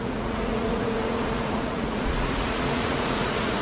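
Steady hum of a car ferry's machinery and ventilation on its car deck, two low even tones under a strong even hiss that grows slightly louder toward the end.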